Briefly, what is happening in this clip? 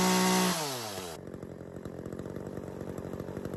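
Echo CS-400 two-stroke chainsaw just started on regular 89-octane gas mixed with two-stroke oil. It gives a couple of quick revs and settles to a lower running speed.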